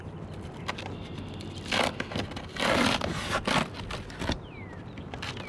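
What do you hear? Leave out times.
Self-adhered house wrap being peeled off OSB sheathing.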